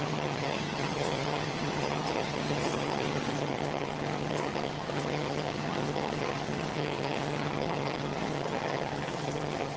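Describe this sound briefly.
A long container freight train rolling past at speed: a dense, steady rumble of wheels on rail, with repeated sharp clicks as the wagons cross rail joints.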